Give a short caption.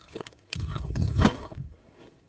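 Baked clay bowl (sakora) being bitten and chewed right at a close-held microphone: sharp cracking crunches of breaking terracotta.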